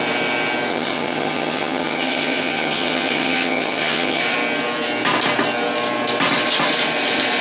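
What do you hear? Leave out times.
Corded electric hair clipper running steadily with no guard attached, buzzing while it shaves the sides of a toddler's head. Several brief knocks break through.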